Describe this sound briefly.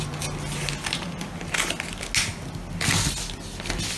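A sheet of A4 paper being folded by hand: soft rustling and crinkling as an edge is folded over to a crease and pressed down.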